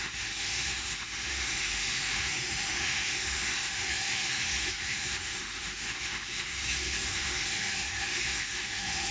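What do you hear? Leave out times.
Two-spindle CNC router cutting acrylic sheet: the spindles run with steady whining tones over a loud, even hiss.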